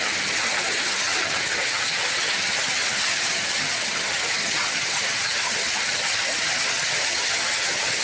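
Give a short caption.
Steady hiss of rain mixed with small hailstones striking wet ground, with scattered ticks of individual hits.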